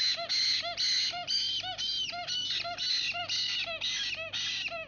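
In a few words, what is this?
parrot chick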